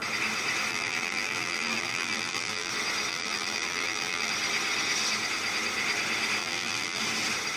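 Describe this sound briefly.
Metal lathe running with a turning tool cutting a recess into the face of a model steam locomotive's driving wheel: a steady hiss of the cut with several high steady tones over it, easing briefly a few times.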